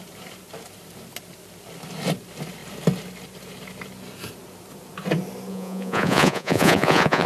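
A few light taps and knocks as a hand moves a bark hide in the snake's enclosure. About six seconds in comes a loud, close run of crackling, scraping handling noise as the camera is picked up and moved.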